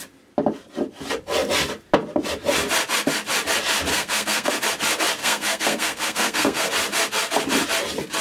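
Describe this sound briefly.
Hand sanding of a spruce cello top.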